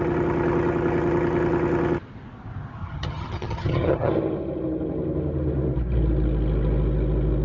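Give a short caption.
2024 Ford Mustang GT's 5.0 L Coyote V8 through a Corsa Extreme active cat-back exhaust with a double X-pipe, fast-idling steadily on a cold start.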